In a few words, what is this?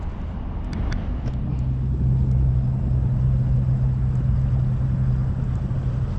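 engine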